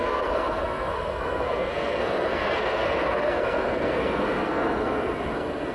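Jet engines of a Boeing 737 airliner during its landing rollout on the runway: a loud, steady rushing noise that swells slightly midway through.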